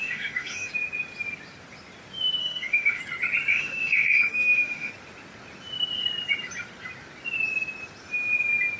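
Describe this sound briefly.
Wild forest birds calling in short high chirps, whistled notes and trills, one after another with brief pauses.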